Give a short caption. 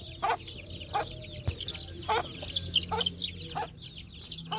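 A brood of Aseel chicks peeping constantly in quick, high, falling chirps. Their mother hen clucks now and then among them.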